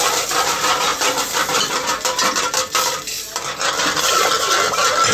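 A metal hand whisk stirring yogurt in a metal pot: continuous quick scraping and clinking against the pot's sides and bottom. The yogurt has just gone into hot oil and is kept moving so it does not split.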